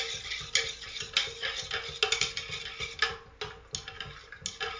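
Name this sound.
stirring rod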